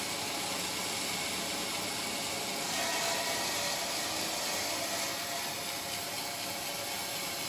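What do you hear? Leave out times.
Sawmill band saw running and cutting through a squared teak block fed past the blade on the log carriage.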